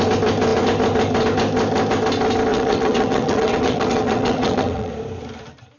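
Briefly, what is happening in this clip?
Yamaha 25D outboard's two-cylinder two-stroke engine running steadily with a fast, even beat.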